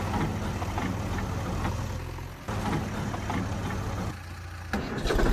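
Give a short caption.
Engine sounds, idling and revving in several stretches that change abruptly.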